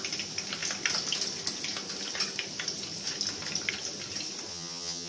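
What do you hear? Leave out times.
Egg-dipped kababs shallow-frying in hot oil in a pan: a steady sizzle with frequent small crackling pops.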